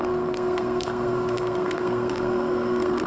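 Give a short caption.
Countertop vacuum sealer's pump running with a steady hum as it draws the air out of a plastic bag, with light crackles from the bag.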